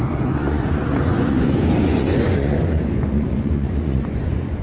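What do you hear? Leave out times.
Street traffic: motor vehicles passing on the road.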